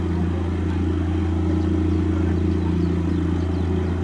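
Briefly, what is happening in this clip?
Steady low engine drone made of a few held tones.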